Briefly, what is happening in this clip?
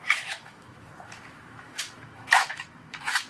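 Irregular sharp plastic clicks and snaps, a dozen or more, as tape is cut with a utility knife and the clips of a motorcycle's plastic wiring cover are pried loose.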